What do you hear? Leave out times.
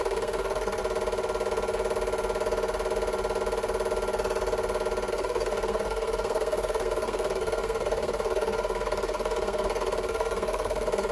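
Super 8 film projector running: a steady motor hum and whirr with a faint, rapid mechanical ticking from the film transport.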